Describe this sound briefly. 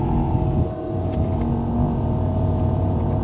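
Kubota U35-4 mini excavator's diesel engine running under hydraulic load, its note rising and falling as the boom and thumb work to grip a heavy log.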